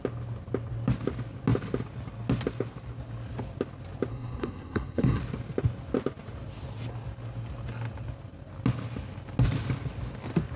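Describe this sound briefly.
Aerial fireworks shells bursting: dozens of sharp bangs and crackles at irregular intervals.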